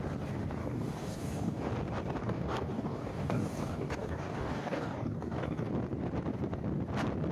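Wind rushing over the microphone of a moving motorcycle at road speed, steady and loud.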